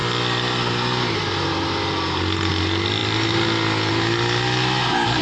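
Small street motorcycle engine revving unevenly while the bike struggles for grip in mud, its pitch rising and falling and dipping briefly about five seconds in.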